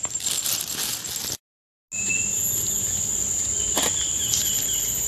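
Insects calling: a rapid, high-pitched pulsing chirp, then, after a half-second dropout about a second in, a steady high-pitched drone, with a few light clicks and rustles.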